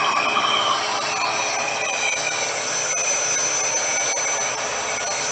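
RevAir reverse-air hair dryer running, its motor pulling air and a lock of hair into the wand tube with a steady rushing noise, switched up from low to a warmer setting. A thin high whine comes in about a second in.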